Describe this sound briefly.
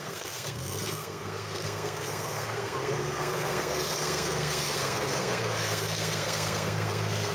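Wind buffeting the microphone over rushing water from a boat moving on open water.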